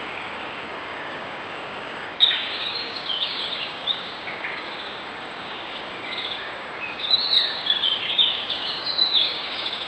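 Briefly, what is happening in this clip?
Small songbirds singing in the woods.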